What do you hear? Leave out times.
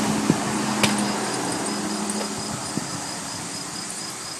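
Insects chirping steadily in a fast, even pulse, with a few sharp knocks on steel roof panels as a person moves about and sits down on them.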